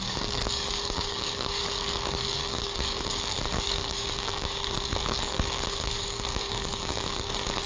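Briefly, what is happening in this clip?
Stick-welding arc crackling steadily as a 1/8-inch 7018 electrode runs a fill pass at 135 amps on half-inch steel plate, over a steady hum.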